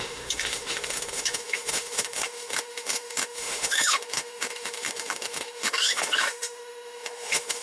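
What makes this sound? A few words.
wrench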